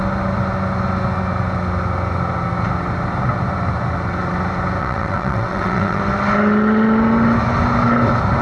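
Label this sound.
car exhaust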